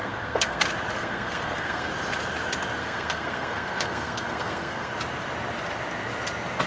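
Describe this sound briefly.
Steady running noise of a Shinkansen Nozomi train heard inside the passenger car as it slows for a station stop.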